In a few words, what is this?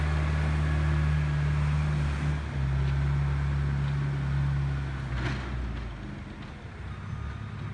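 backhoe loader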